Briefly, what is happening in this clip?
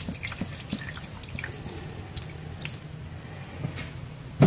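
Guinness stout being poured into a slow cooker over a corned beef, the liquid faintly splashing and dripping in many small ticks.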